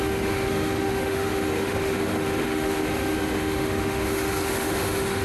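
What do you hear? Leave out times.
Heavy construction machinery running with road traffic going past: a steady engine hum over a traffic rumble.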